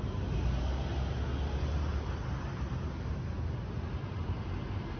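Steady road traffic noise: a continuous low rumble of passing vehicles, with no single event standing out.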